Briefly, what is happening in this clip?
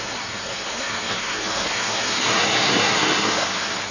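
Ocean surf breaking on a beach.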